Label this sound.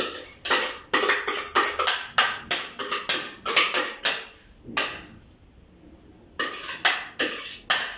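food chopper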